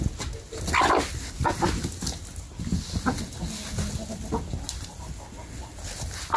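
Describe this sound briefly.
Chickens clucking in short scattered calls while they peck at a piece of bread.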